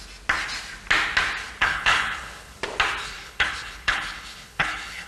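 Chalk writing on a blackboard: a run of quick chalk taps and short scratchy strokes, a dozen or so, as a line of text is written.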